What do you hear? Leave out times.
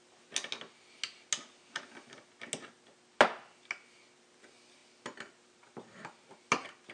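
Steel hand wrenches clicking and clinking in short irregular strokes as they turn the bolt of a crankcase puller, drawing the two halves of a Husqvarna 372 chainsaw crankcase together.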